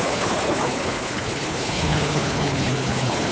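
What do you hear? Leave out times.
Surf breaking and wind buffeting the microphone, with a fishing boat's diesel engine droning low underneath.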